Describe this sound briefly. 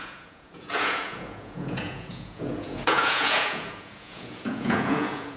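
Steel plastering trowel scraping and knocking on a metal hawk as gypsum plaster is worked and loaded: about ten separate scrapes at irregular intervals, each starting sharply and fading away.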